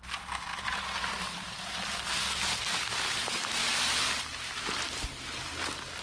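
Dry concrete mix poured from a bag into a plastic bucket of water, a steady hiss with a few small clicks, starting suddenly just after the start.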